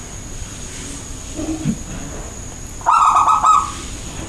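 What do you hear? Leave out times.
Zebra dove (perkutut) singing from its cage.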